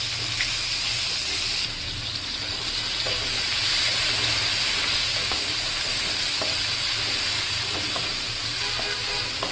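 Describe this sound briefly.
Sliced spring onions frying in hot oil in a nonstick wok.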